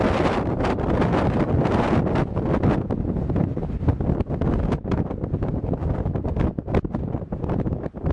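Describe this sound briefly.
Wind buffeting the camera's microphone.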